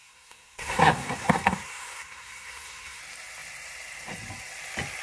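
Leaf lard sizzling steadily in a hot frying pan. The sizzle starts abruptly under a second in, with a few knocks and clatter of cookware just after and a couple of clicks near the end.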